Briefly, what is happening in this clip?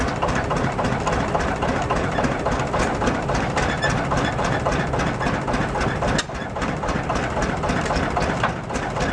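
Large antique engine with a flywheel running steadily, with a fast, even firing rhythm.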